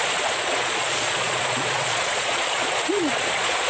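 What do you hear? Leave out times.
Steady rush of a shallow stream flowing, with a thin, steady high-pitched whine above it.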